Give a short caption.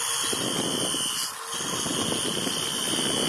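80-grit flap sanding wheel spun by a power tool, grinding rust off a steel hatchet head.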